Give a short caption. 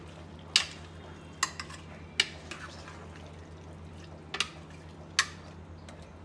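Metal ladle scraping and clinking against the sides of a pressure cooker while keema, potatoes and peas are stirred: about ten sharp, irregularly spaced clinks. A steady low hum runs underneath.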